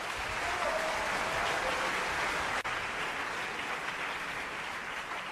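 Applause, a steady even clatter of many hands that dies away near the end.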